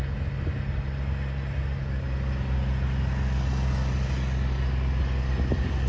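A motor vehicle's engine running steadily with a deep, unchanging rumble.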